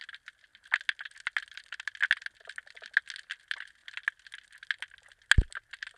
Gáldar, Gran Canaria, underwater calm
hydrophones in the calm creek
Gáldar, Las Palmas, Spain, 25 January, 16:30